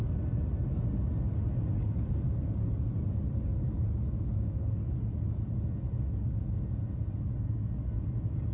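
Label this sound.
jet engine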